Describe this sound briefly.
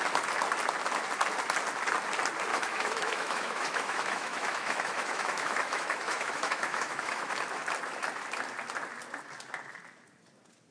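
Large audience applauding.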